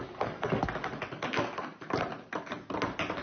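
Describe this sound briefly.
Ping-pong balls bouncing on a wooden tabletop. A few separate taps come first.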